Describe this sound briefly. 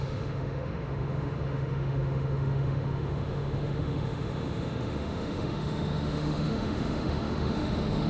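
HST (InterCity 125) power car engine sound pulling away, a steady low engine drone with a high whine that rises slowly in pitch as it accelerates.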